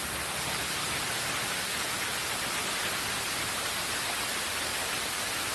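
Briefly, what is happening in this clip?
Water pouring steadily down the steps of a cascade fountain: an even, unchanging hiss.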